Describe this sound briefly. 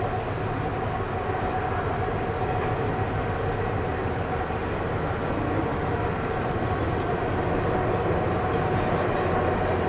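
Canadian Pacific GE diesel freight locomotives running under power at a distance, a steady engine drone that grows slowly louder as the train approaches.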